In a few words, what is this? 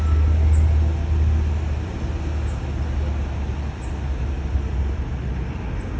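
birds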